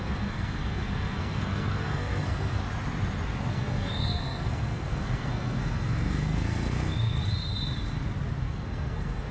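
Steady road traffic noise from passing vehicles, with two brief high-pitched tones about three and a half and seven seconds in.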